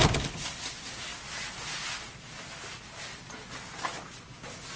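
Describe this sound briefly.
Clothing rustling and swishing as a fabric jacket is yanked and pulled off over the head.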